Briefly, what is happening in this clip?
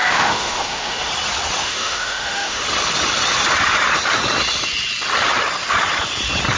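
Zipline trolley pulleys running along the steel cable, with wind rushing past: a steady hiss with faint whining tones that rise in pitch now and then.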